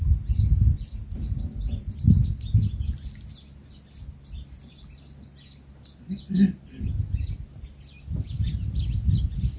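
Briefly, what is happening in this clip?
Small birds chirping in many short, quick calls throughout.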